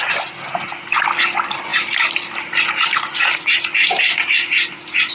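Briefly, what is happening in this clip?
Domestic duck dabbling, its bill working rapidly in shallow water.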